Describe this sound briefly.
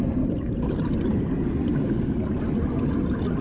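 Bathwater heard from under the surface: a steady, muffled low rumble and gurgle of water, as heard with the ears or microphone submerged in a bathtub.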